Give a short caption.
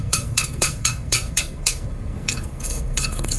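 Chipping hammer knocking slag off fresh stick-welded beads on thin steel plate.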